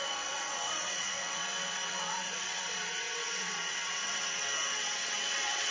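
Small remote-control toy helicopter's electric motor and rotors whirring in a steady high whine as it flies, getting a little louder as it passes close by near the end.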